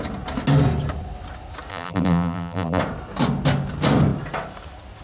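A control box being fitted back into a barrier housing: clunks and scrapes, the loudest knock about half a second in, then a quick cluster of sharp knocks around two and a half to three and a half seconds in.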